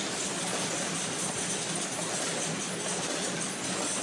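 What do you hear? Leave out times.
Automatic cartoning machine for injection-ampoule boxes running at speed: a steady mechanical clatter of rapid small clicks and knocks over a low hum.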